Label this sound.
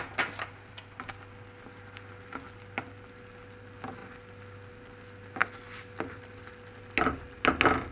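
spoon stirring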